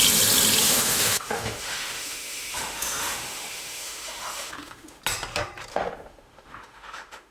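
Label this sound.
kitchen sink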